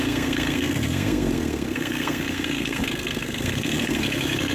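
Kubota compact tractor's diesel engine running steadily; its note swells briefly about a second in and again near the end.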